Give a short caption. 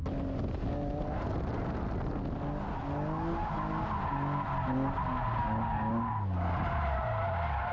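Nissan VQ V6 engine in a 240SX drift car revving up and falling back over and over, with the rear tyres squealing in long stretches as the car slides sideways through the turns.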